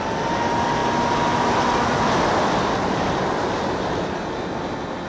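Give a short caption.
A few clicks.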